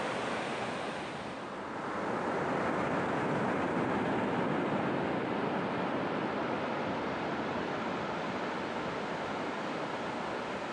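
Ocean waves breaking on a beach: a steady rushing wash of surf that swells louder about one and a half seconds in as a wave breaks, then slowly eases off.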